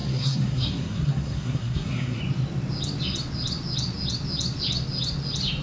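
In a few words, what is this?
bird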